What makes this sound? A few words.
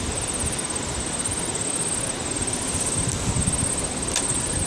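clicks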